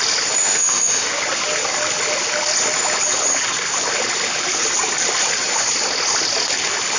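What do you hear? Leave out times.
Steady rush of running water.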